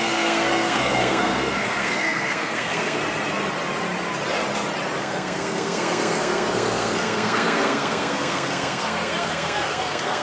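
Street traffic: a steady noisy hum of passing motorbikes and cars with their engines running.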